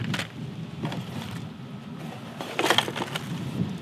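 Hands handling a fishing lure in its clear plastic blister pack, giving a few sharp plastic clicks and knocks, once at the start, again about half a second in and a small cluster around three seconds in, over a steady low rumble.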